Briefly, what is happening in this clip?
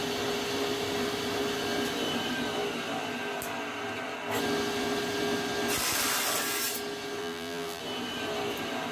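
Table saw running with a steady hum.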